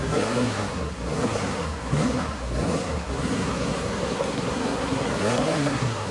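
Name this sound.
car engine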